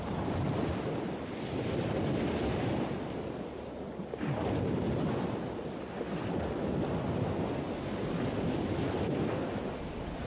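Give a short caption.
Ocean waves breaking on a shore.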